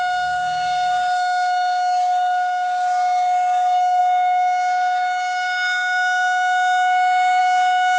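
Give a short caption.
Federal Signal 2001-130 rotating warning siren sounding one steady, loud tone. It swells and fades as the horn turns toward and away from the listener.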